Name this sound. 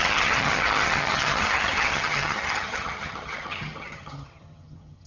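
applause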